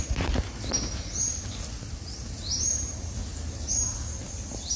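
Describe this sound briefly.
Outdoor ambience.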